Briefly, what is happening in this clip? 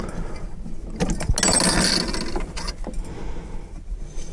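Small metal clicks and scrapes of a wrench working the M5 bolts loose on an Ender 5's metal carriage plate.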